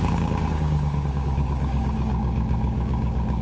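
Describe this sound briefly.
A 1989 Dodge Ram D250's 5.9 L 360 V8, breathing through stock manifolds into true dual exhausts with first-generation Dodge Viper mufflers, is revved up and let fall back several times.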